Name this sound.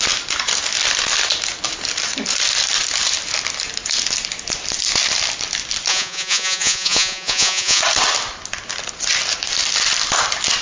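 card pack wrapper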